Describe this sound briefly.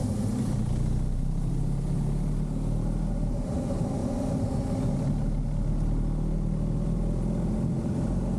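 Motorcycle engine running under way, with wind rushing past the microphone.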